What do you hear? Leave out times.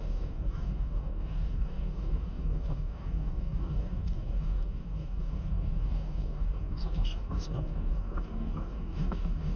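Tyre and road rumble heard inside the cabin of a car driving slowly over a snow-covered road.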